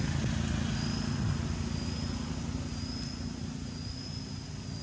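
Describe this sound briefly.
An engine runs.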